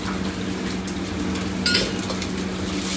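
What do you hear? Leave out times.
Stir-frying in a wok on a restaurant wok burner: food sizzling and frying in the hot wok while a metal ladle stirs, scrapes and knocks against the wok now and then, over a steady low hum.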